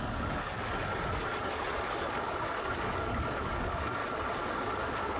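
Cummins 5.9-litre inline-six turbo diesel idling steadily, heard up close at the open engine bay.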